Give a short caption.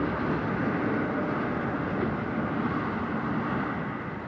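Semi-truck diesel engines running amid steady traffic noise.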